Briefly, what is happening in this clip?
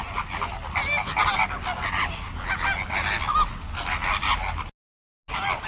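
A flock of flamingos honking.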